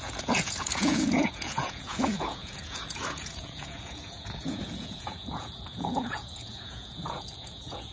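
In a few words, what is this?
dog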